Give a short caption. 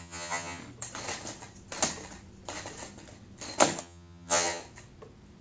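Blade mSR micro RC helicopter flopping on its side on carpet, its spinning rotor blades slapping and scraping against the carpet in irregular bursts of clatter.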